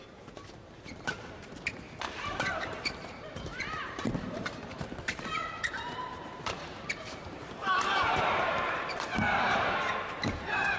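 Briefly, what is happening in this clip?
Badminton rally in an arena: sharp racket strikes on the shuttlecock and short squeaks of shoes on the court floor.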